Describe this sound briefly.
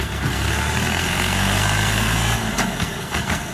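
Al-Ghazi tractor's diesel engine working as it pulls a heavily loaded sugarcane trolley.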